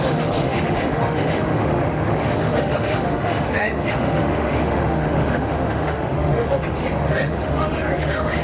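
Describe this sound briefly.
Airliner cabin noise: a steady, loud drone of engines and air with a low hum, under indistinct chatter of voices.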